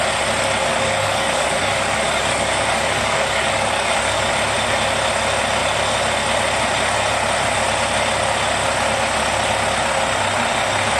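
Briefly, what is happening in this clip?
Semi-truck diesel engine running steadily as the tractor hauls a loaded equipment trailer.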